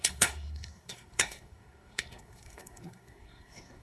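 A few sharp clicks and snaps from hand tools and a coaxial cable being handled as the next cable end is prepared: a quick cluster right at the start, then single clicks about a second and a half and two seconds in, with fainter ticks after.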